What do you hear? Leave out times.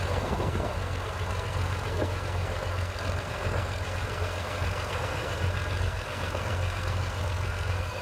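Diesel engine of a yellow earthmover running steadily close by: a deep, even hum with no change in speed.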